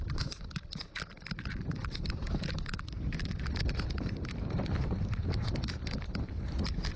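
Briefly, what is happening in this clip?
A mountain bike rattling and clattering at speed over rocks and roots on a rough, wet trail descent: a dense, uneven stream of knocks from the frame, chain and tyres, with a heavy low rumble of wind buffeting the camera microphone.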